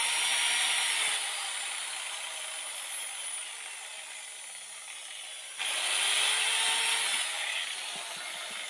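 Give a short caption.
Corded electric drill boring into a coconut shell.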